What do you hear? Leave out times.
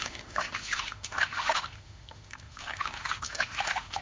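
Water splashing and trickling in a plastic basin as a baby monkey is washed by hand.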